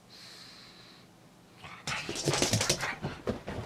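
A pug making excited noises: a thin, high steady squeak near the start, then about a second of loud, rapid snorting and scuffling about halfway through, with a few shorter snorts after it.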